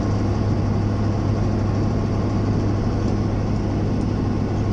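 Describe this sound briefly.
A vehicle driving along at a steady speed: a constant low engine hum under an even wash of road and tyre noise.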